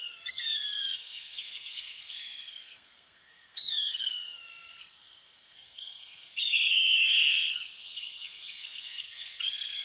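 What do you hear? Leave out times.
Bald eagle calling: a series of high, thin whistled notes, each falling in pitch, with some longer screechy stretches.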